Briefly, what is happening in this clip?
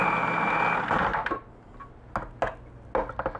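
Hamilton Beach food processor motor running steadily with a high whine, blending thick sweet potato hummus.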